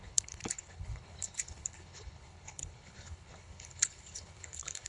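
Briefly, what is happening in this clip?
Footsteps on a dirt track littered with dry leaves and stalks.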